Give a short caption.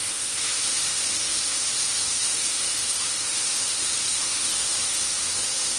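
Chicken-thigh pieces (karaage) frying in hot oil in a frying pan: a steady, even sizzle.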